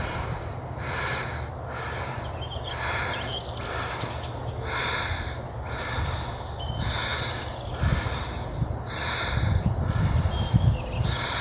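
A person breathing close to the microphone, a soft hiss that swells about once a second, with birds chirping now and then. A few low rumbles of wind on the microphone come in the second half.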